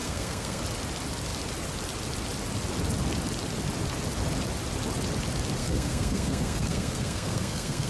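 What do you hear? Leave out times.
Steady rain falling, with thunder.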